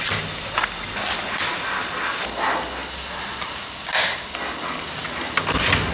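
UNO cards being laid down one after another onto a tabletop: several short sharp slaps, the loudest about four seconds in.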